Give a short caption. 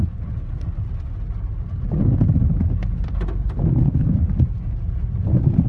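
Heavy rain on a Peugeot 408, heard from inside the cabin.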